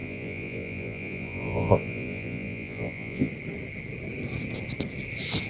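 Crickets chirping in a steady chorus, with a few brief soft knocks.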